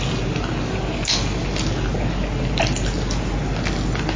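Close-up wet chewing and lip-smacking of a mouthful of rice and vegetable curry eaten by hand, with a few short smacking clicks, the sharpest about a second in.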